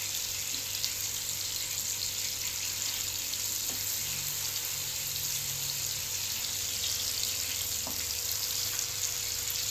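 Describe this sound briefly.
Banana halves sizzling as they fry in hot margarine in a frying pan: a steady, even hiss.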